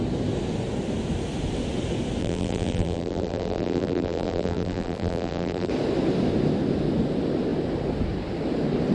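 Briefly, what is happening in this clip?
Rough surf washing against a rock shelf, with wind buffeting the microphone.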